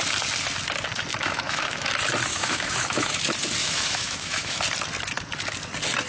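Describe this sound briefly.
Plastic seasoning packet crinkling and rustling as powder is shaken out of it, with a steady scatter of small crackles and clicks.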